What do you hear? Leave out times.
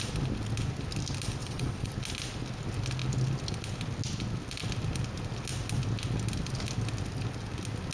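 Wood logs burning in a fireplace, crackling with irregular sharp pops over a steady low hum.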